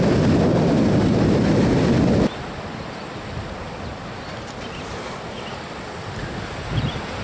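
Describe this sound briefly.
Heavy surf from a hurricane swell breaking on a stony beach, with wind buffeting the microphone.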